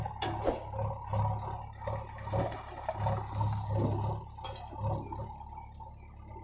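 Diesel engines of a JCB backhoe loader and a Mahindra Arjun 555 DI tractor running with an uneven low throb, while sand pours from the loader's bucket into the tractor trolley with a rushing hiss that dies away near the end.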